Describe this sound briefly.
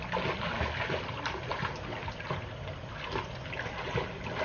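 Water splashing and sloshing in a swimming pool as two swimmers kick and paddle.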